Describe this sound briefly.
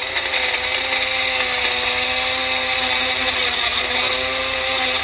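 A low rumble.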